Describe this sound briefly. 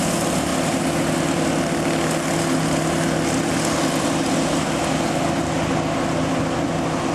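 Road traffic as an intercity coach approaches and passes close by on a two-lane road, with motorbikes. The noise grows louder throughout.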